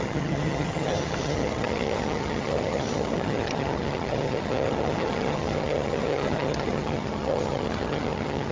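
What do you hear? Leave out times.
Southern Class 377 Electrostar electric multiple unit running along the track: a steady loud rumble of wheels on rail with occasional sharp clicks.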